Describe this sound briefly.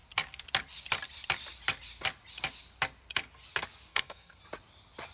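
Rapid chopping at a green bamboo pole.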